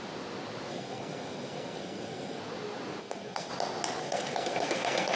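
Low room hiss, then about three and a half seconds in hand clapping starts: sharp, evenly spaced claps about four a second, getting louder toward the end.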